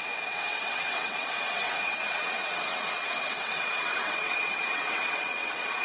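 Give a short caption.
Corded electric leaf blower running steadily, blowing rinse water off an engine block: a rush of air with a high steady whine over it.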